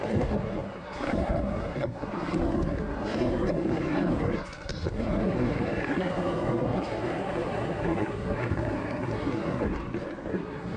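Stunt scooter wheels rolling fast over wet tarmac, with wind buffeting the microphone. A couple of sharp knocks come in the first half, and a steady hum from the rolling holds through the second half.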